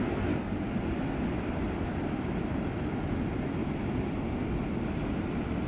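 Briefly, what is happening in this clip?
Heavy surf breaking on a beach: a steady, even rush of large waves.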